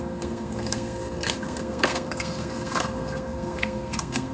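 Paper sticker sheet being handled and laid on a planner page: light paper rustles with a few short clicks and taps, over a faint steady hum.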